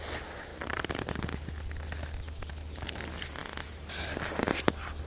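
Crackling and rustling handling noise on a phone's microphone as it is carried and panned, with a sharp click about four and a half seconds in, over a steady low hum.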